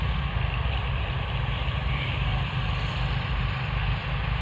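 Small single-cylinder Honda GX160-type engine of a water pump, running steadily on LPG from a 3 kg gas cylinder: an even, unbroken low drone.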